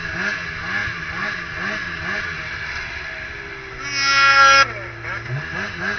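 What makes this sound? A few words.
snowmobile engine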